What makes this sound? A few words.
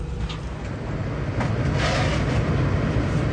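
aircraft cabin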